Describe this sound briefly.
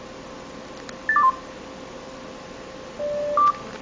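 Keypad beeps from a Motorola cell phone.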